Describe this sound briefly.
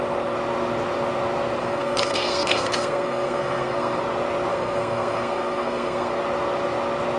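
Steady background hiss with a low electrical-sounding hum.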